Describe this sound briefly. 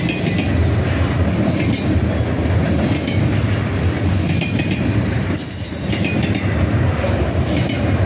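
Double-stack intermodal well cars of a freight train rolling past at close range: a steady heavy rumble of steel wheels on rail, with clicking as wheels cross rail joints.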